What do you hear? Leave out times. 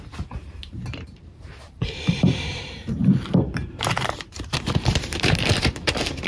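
Protective plastic cap pulled off the tip of a new Bosch K-Jetronic fuel injector.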